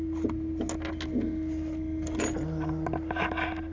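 Sharp metal clicks and clinks of hand tools tightening the antenna mount's clamp hardware, with a brief clatter near the end. Under them runs the bucket truck's steady engine hum and a constant whine.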